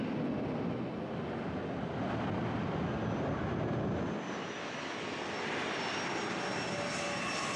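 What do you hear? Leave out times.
Jet airliners passing low on approach, engine whine falling in pitch as each goes by.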